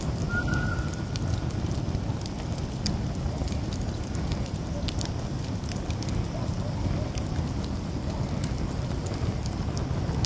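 Open wood fire burning: a steady low rush of flames with frequent scattered crackles and pops from the burning logs.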